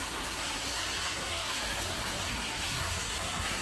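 Small garden pond waterfall splashing steadily into the pond.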